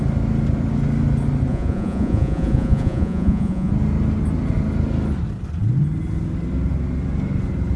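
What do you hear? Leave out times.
1978 GMC Stepside pickup's engine running under throttle while the truck spins donuts in snow, heard from inside the cab.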